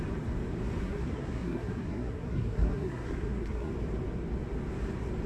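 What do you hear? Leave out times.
Car cabin noise while driving: a steady low rumble of engine and road.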